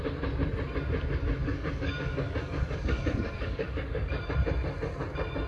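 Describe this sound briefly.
Steam excursion train hauled by 2-8-0 steam locomotive 3716 rolling by.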